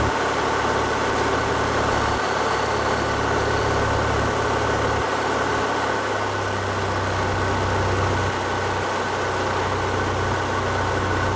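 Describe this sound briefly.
Cessna 172's piston engine and propeller running steadily in flight, heard from inside the cabin as a loud, deep drone with air rushing past.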